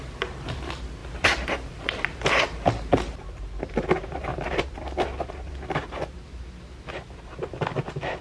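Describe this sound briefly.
Cardboard parcel handled on a wooden table: irregular taps and knocks as the box is set down and turned, and scraping of cardboard.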